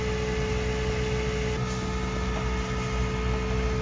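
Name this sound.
hum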